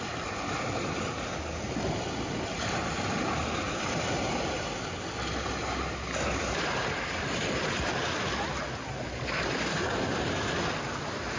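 Small Black Sea waves breaking and washing up over the sand at the water's edge. The wash swells several times, loudest about nine and a half seconds in.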